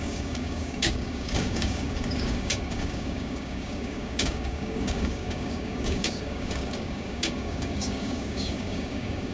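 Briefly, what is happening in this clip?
Tour bus driving, heard from inside the cabin: a steady low engine and road rumble, with frequent small clicks and rattles from the bus interior.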